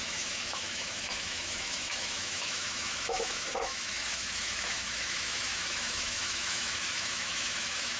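Green beans and sautéed mushrooms sizzling in an oiled frying pan as a wooden spoon stirs them, with a few light knocks of the spoon against bowl and pan, the loudest two about three and three and a half seconds in.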